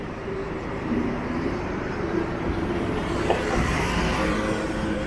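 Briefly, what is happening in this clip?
City street traffic.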